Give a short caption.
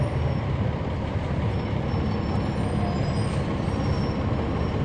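Inside a 2011 NABI 416.15 transit bus, its Cummins ISL9 diesel engine runs with a steady low drone.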